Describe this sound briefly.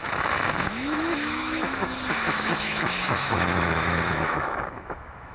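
Wondertol ground-spinner firework burning.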